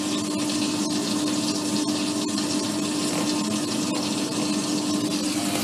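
Hotpoint Aquarius WMA54 washing machine on its final spin cycle with the drum not turning: a steady hum with a constant sound of running water. The owner suspects worn motor brushes or a failed motor.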